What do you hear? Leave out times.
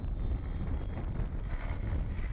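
Flybarless 700-size electric RC helicopter flying overhead, its rotor sound sweeping up and down in pitch as it passes. Heavy wind rumble on the microphone underneath.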